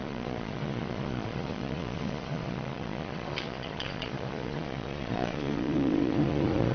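Low, steady motor-like rumble and hum that grows louder over the last two seconds and cuts off suddenly at the end, with a few light clicks about three and a half seconds in.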